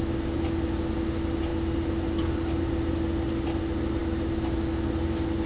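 Steady electrical hum with a low rumble underneath, and a few faint, scattered clicks, the clearest about two seconds in.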